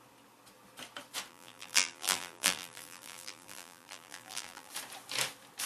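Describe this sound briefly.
Polymer Command Arms sniper stock being slid onto an AR-15 buffer tube: a string of irregular sharp clicks and clacks as the stock and its latch catch on the tube.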